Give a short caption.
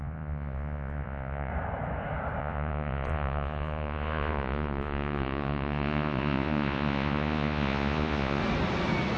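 Large jet airliner climbing out after takeoff at full thrust, its engine noise swelling steadily louder as it comes up toward and over the listener.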